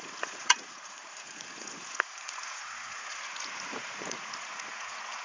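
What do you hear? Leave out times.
Coarsely chopped onions sizzling in oil in an aluminium cauldron over a wood fire, being sweated until glassy.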